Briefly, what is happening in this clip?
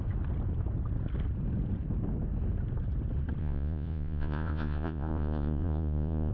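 Wind buffeting the microphone in a heavy, steady rumble over choppy sea.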